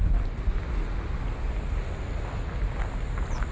Taitung City, Taiwan - Walking along the river
Walking along the river, Fighter flight traveling through, Zoom H6 M/S
Taitung County, Taiwan, 15 January 2014